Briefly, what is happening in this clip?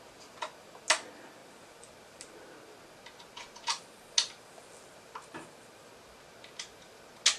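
3D-printed plastic crossbow parts and small plastic pins clicking and knocking together as they are handled and fitted by hand: about ten short clicks at uneven intervals.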